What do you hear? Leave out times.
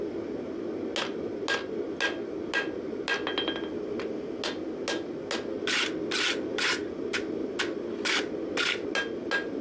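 Hand hammer striking a red-hot steel knife blade on an anvil, with some strikes ringing.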